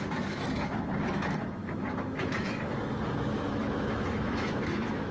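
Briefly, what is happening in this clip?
2003 John Deere 330C LC crawler excavator's Deere diesel engine running steadily while the machine tracks over gravel, its steel track chains clanking and knocking throughout.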